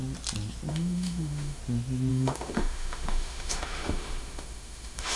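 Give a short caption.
Plastic wrap on a sealed trading-card box being handled and torn open: a few light clicks and taps.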